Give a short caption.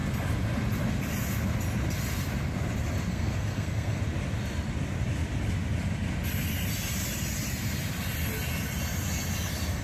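Freight cars of a long mixed freight train rolling steadily past: a continuous heavy rumble of steel wheels on rail.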